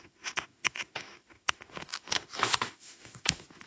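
Irregular light clicks, taps and scratches of handling noise as aluminium crochet hooks, yarn, a zipper and plastic are moved close to the microphone, with one sharper click about three and a half seconds in.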